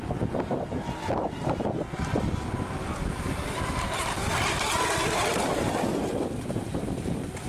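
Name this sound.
RC boat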